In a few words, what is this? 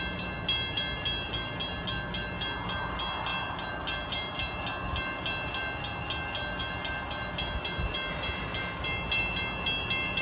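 crossing bell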